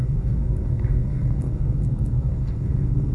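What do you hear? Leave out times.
Steady low room rumble and hum.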